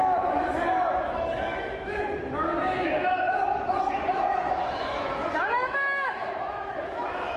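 Indistinct overlapping voices of spectators calling out and chattering, echoing in a large gym hall, with one voice rising into a loud drawn-out shout near the end.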